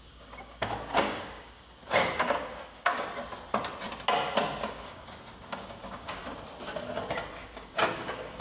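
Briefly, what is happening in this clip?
A thin embossed metal heat shield is worked loose and pulled out of an engine bay. It scrapes and rattles against the engine parts in a string of sharp, irregular clatters.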